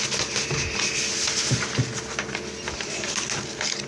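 Paper rustling and crackling with irregular light clicks and taps as coloring-book pages and loose sheets are handled, with a couple of sharper ticks a little past three seconds in.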